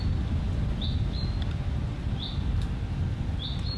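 A small bird repeats a short, high chirp roughly once a second in woodland, over a steady low rumble.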